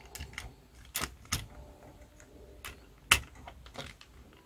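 Plastic parts of a small transforming toy robot clicking and tapping as they are handled and pushed into place, a stiff part not yet seating. A handful of sharp, scattered clicks, the loudest about three seconds in.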